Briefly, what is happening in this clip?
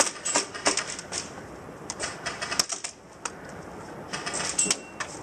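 Airsoft guns firing in rapid bursts, heard as clusters of quick sharp clicks and clatter with short pauses between them.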